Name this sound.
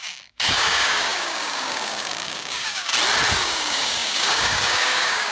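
drill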